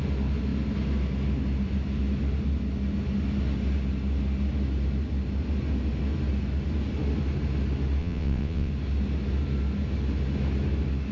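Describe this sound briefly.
A Manly ferry's diesel engines running steadily under way: a constant low drone with a steady hum, mixed with the rush of water from the ferry's wake.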